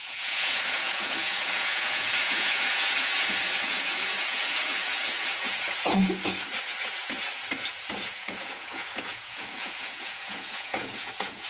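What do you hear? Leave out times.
Masala spice paste frying and sizzling in oil in a steel kadai while a metal spatula stirs it, scraping and tapping the pan.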